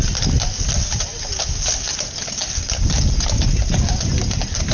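Team of Percheron draft horses pulling a steam fire engine, their hooves clip-clopping irregularly on pavement over a low rumble.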